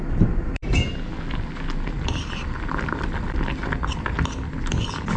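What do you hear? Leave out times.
Broth boiling in a stainless steel pan, with clinks of the metal lid and of a spoon stirring against the pan.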